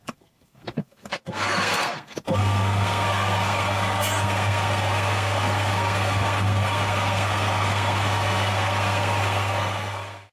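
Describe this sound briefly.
Metal lathe running while a drill bit in the tailstock chuck bores into a spinning stainless steel cylinder-liner blank.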